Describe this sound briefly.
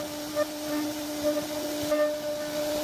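CNC router spindle running steadily while carving a wooden door panel: a constant whine over a hiss of cutting noise with small ticks.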